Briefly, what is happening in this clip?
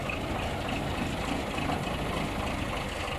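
Case 580D backhoe loader's diesel engine running under load as it drags a bogged forklift out of soft ground.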